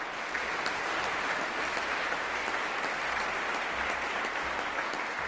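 Audience applauding: steady clapping that starts suddenly and begins to die away near the end.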